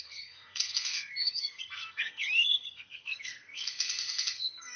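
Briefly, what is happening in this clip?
Oriental magpie-robin singing: loud, varied whistled phrases full of quick rising and falling notes, broken by short pauses and by harsh, scratchy notes.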